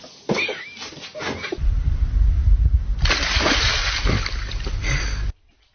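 A dog splashing through shallow icy water, breaking thin ice as it steps, with a deep rumble underneath. The sound starts about one and a half seconds in and cuts off suddenly near the end.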